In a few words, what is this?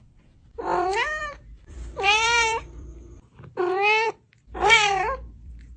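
cat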